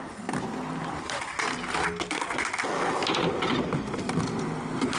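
Skateboards rolling on concrete, with repeated sharp clacks of boards popping and landing.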